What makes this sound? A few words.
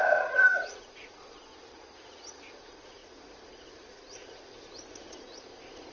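chicken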